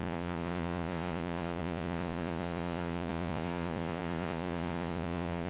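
Steady rushing noise inside an Airbus A320 flight deck on short final approach: airflow over the nose and engine noise, with no distinct tones.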